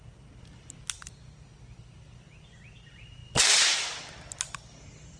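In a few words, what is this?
revolver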